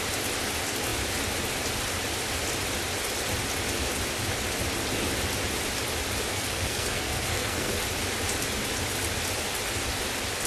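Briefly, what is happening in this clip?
Heavy rain falling steadily.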